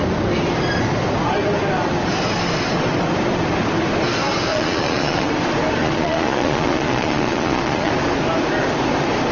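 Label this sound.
train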